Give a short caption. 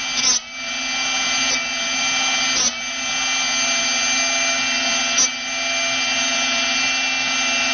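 Drill Doctor 350X drill bit sharpener's motor running steadily with a whine. About a dozen short, loud grinding bursts come at uneven intervals as the chucked drill bit is turned against the diamond grinding wheel.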